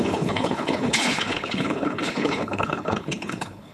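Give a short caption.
Automatic paper tube cutting machine at work, slicing a cardboard core into rings.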